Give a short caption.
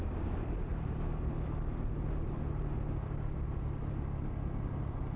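Wind rushing over the microphone of a TVS Ntorq scooter at road speed, with the scooter's single-cylinder engine running steadily underneath. The rumble stays constant throughout.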